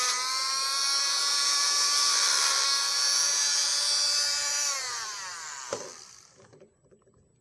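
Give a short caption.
Dremel rotary tool with a cut-off wheel spinning at high speed and cutting into a small chip package held in a vise.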